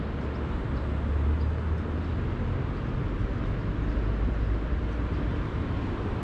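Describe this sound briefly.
Street traffic: a car passes.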